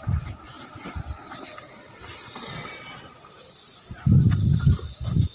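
A chorus of insects making a steady, high-pitched, unbroken drone, with low rumbling thuds about four to five seconds in.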